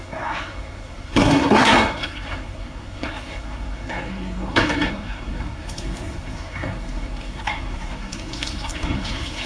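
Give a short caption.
Kitchen sink tap running, with dishes and utensils clattering and clinking.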